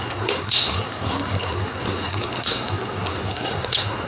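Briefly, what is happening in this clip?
Close-up mukbang eating sounds: wet mouth smacks and chewing of rice and curry eaten by hand.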